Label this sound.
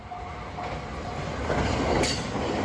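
train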